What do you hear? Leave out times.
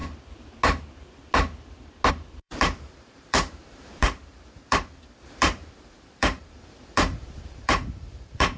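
Hand hammer striking hot steel in a long run of sharp metallic blows, each with a brief ring.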